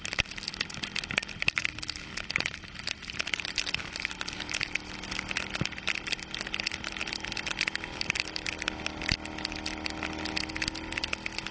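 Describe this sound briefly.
Ducati Hypermotard's L-twin engine running at road speed.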